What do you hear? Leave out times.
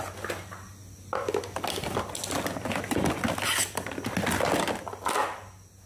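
Hands handling a fabric storage box and lifting hard plastic toy accessories out of it. Irregular rustling and crinkling comes in bursts, with light clacks and knocks of plastic.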